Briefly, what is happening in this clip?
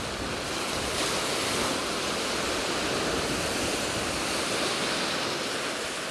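Black Sea surf breaking on a pebble beach in choppy, storm-stirred water.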